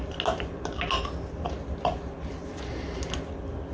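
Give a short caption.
Small metal parts clicking and tapping as they are handled and fitted into the hub of an electric scooter's rear wheel.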